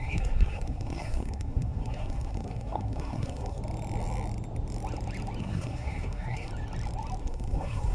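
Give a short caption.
Shimano Nexave spinning reel cranked steadily while fighting a hooked little tunny on light line. A steady low rumble runs under it, with faint short squeaks now and then.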